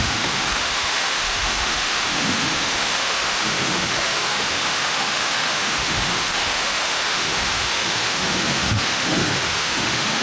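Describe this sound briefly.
Steady rushing hiss of falling water, a waterfall pouring into a gorge.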